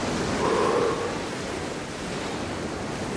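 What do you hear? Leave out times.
Sea waves washing on a pebble beach.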